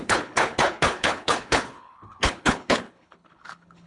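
Pistol fired in rapid succession: about nine shots in under two seconds, a short pause, then three more quick shots, each with a sharp ringing crack.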